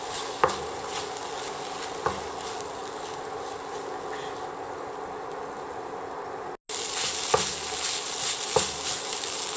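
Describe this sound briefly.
Fried rice sizzling in a non-stick frying pan as a wooden spatula stirs and tosses it, with frequent light scrapes and knocks of the spatula against the pan.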